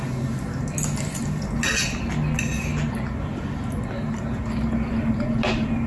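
A metal fork clinking and scraping on a plate while food is scooped up and eaten, with a sharper clink near the end as the fork comes back down to the plate. A steady low hum runs underneath.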